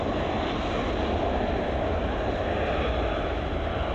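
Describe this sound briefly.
B-52H bomber's eight TF33 turbofan engines whining.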